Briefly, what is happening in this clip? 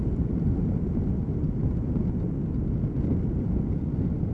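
Wind buffeting the microphone of a camera riding along on a moving bicycle: a loud, steady low rumble.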